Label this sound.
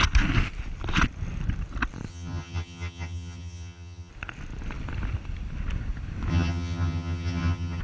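camera handling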